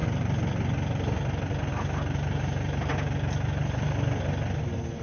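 Vehicle engine idling with a steady low hum, fading away near the end.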